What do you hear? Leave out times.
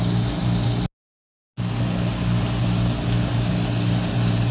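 Potato slices deep-frying in hot oil in a pan: a steady sizzling hiss with a constant low hum underneath.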